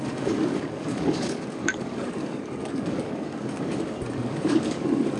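Motor vehicle running along a rough hill road, heard from inside the cabin: a steady engine and road rumble that swells and eases, with a few short knocks and rattles.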